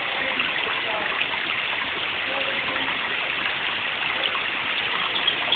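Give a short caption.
A faint, steady rushing background noise with scattered faint, indistinct voices.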